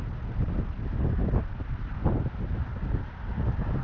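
Wind buffeting the camera microphone: a low, gusting rumble that rises and falls.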